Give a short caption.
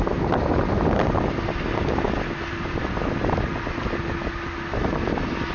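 Norfolk Southern SD60E locomotive's air horn blowing as the freight approaches.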